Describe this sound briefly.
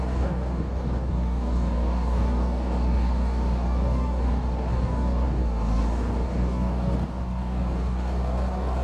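1973 John Deere 4430 tractor's turbocharged six-cylinder diesel engine idling steadily.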